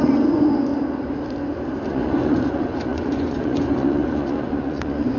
Sound effects > Vehicles
A tram is passing by and slowing down. There are also footsteps of a person walking that can be heard. Recorded on a Samsung phone.
city-center, public-transport, tram